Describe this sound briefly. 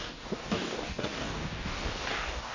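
Wind buffeting an action camera's microphone while snowboarding, a steady noisy rush with low rumble, mixed with the board sliding over the snow.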